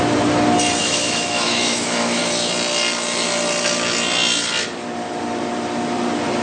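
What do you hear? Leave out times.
Table saw starting up and running steadily.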